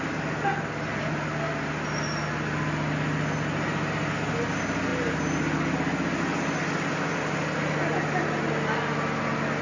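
Steady low drone from a standing diesel passenger train, running without change, with a faint murmur of voices underneath.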